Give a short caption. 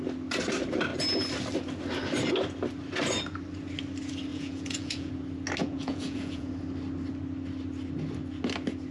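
Hammer tapping on a nail punch to knock copper nails out of a wooden boat's frames: irregular sharp metal taps, some close together, with a steady low hum underneath.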